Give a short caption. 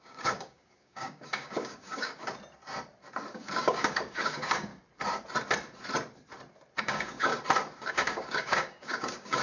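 Hand-made wooden dado plane cutting cross grain in spalted maple: quick, short, repeated rasping strokes of the iron shearing the wood fibres.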